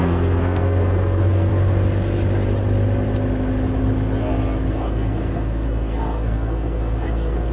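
Engine of a passenger bus heard from inside its open-windowed passenger compartment, running steadily under way with a loud low hum and road and wind noise.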